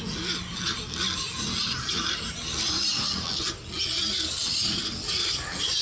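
Wild hogs rooting and moving through pine-needle litter: an uneven rustling that comes and goes, loudest in short patches.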